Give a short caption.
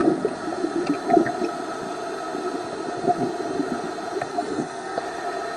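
Underwater sound: a steady hum from the boat's idling outboard motors over water noise.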